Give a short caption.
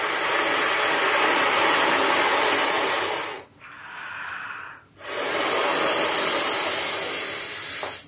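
Breath blown by mouth into the valve of an inflatable vinyl paddling pool: three long blows, each a steady rush of air, with short pauses for breath between them.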